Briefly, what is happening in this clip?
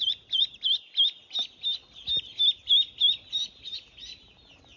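Young chicken chick peeping.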